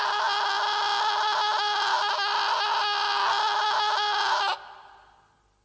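A loud, harsh shrieking cry, dense and flickering, held for about five seconds, then cut short and fading away.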